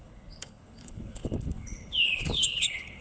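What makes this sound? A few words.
songbird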